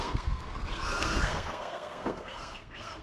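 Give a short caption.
Arrma Infraction RC truck with a Castle brushless motor driven hard on rough asphalt: high-pitched motor whine rising and falling with the throttle over the hiss of its tyres on the pavement. It grows louder and fades away several times as the truck comes near and runs off.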